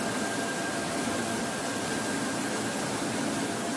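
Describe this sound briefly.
Corn mill machinery running steadily: a loud, even mechanical noise from the mills and air-conveying fans and cyclones, with a faint steady whine over it.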